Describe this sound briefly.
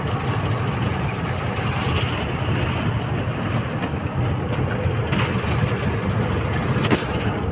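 Old Tata bus's diesel engine running steadily under way, heard from on board.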